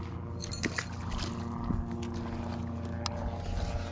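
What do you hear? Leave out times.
Bow-mounted electric trolling motor running with a steady hum, with a few sharp clicks from the fishing tackle as the spoon lure is handled and cast.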